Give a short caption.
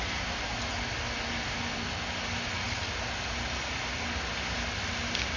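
Steady outdoor background noise: a constant low rumble with a hiss over it and a faint steady hum, with no distinct events.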